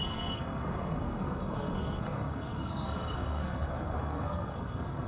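Steady rumble of city road traffic and engine noise heard from a moving vehicle, with faint horns sounding briefly a few times.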